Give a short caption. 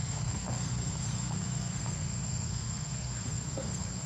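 Insects droning in the forest, two steady high-pitched tones held throughout, over a steady low rumble, with scattered faint clicks and rustles.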